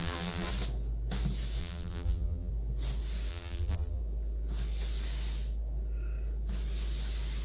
Sound effects > Objects / House appliances
Sweeping with a broom.